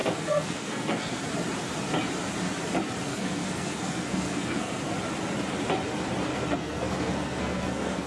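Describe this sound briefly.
Passenger coaches of a steam-hauled train rolling past close by: a steady rush of wheels on rail with frequent clicks over the rail joints.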